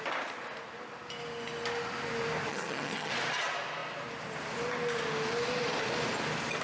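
Demolition excavator working a steel roof frame: a steady engine and hydraulic drone with a wavering whine over it, broken by several sharp clanks and knocks of steel, a cluster of them near the end.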